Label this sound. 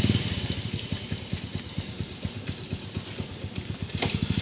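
engine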